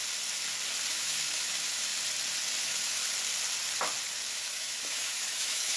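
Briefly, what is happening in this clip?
Food sizzling as it fries in a steel wok, a steady hiss, with a few sharp knocks now and then, about three over the stretch.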